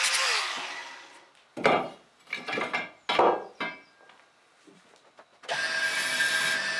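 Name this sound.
angle grinder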